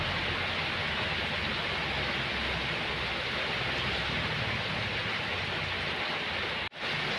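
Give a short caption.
Heavy rain pouring steadily onto waterlogged ground and pavement, a dense, even hiss.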